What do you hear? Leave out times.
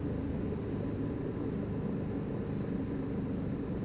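Wakesurf boat's inboard engine running steadily under way, with wind and water noise mixed in.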